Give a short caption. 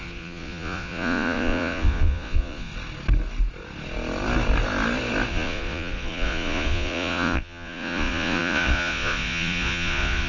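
Husqvarna TC250R motocross bike engine revving up and dropping back as it is ridden hard around a dirt track, the pitch rising with each burst of throttle. Frequent low thumps and wind buffeting are heard on the mounted camera's microphone.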